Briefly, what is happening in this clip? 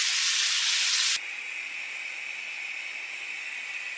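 Sliced beef sizzling in hot oil in a pan.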